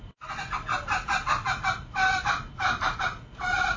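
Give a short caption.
Male green junglefowl calling: faint clucks.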